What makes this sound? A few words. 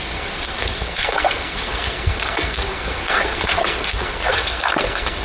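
footsteps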